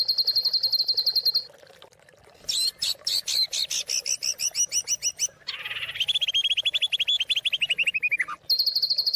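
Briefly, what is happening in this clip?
Recorded songbird calls of the harsh, rapid kind used as masteran to train cage songbirds.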